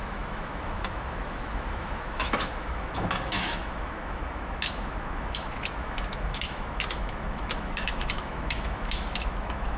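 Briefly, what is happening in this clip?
Irregular metal clicks and scrapes from a screwdriver prying at a snap ring and clutch plates inside a 62TE transmission case, over a steady low hum.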